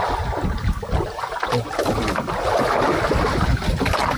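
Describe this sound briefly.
Wind and sea noise around a small fishing boat at sea, with a steady low rumble and scattered knocks and clatter aboard.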